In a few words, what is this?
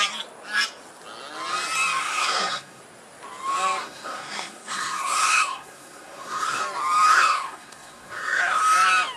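poultry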